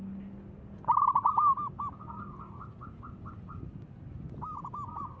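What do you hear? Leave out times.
Zebra dove (perkutut) cooing.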